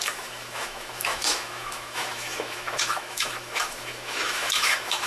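Mouth sounds of eating at close range: scattered soft clicks and smacks while chewing, with one sharper click about one and a half seconds in.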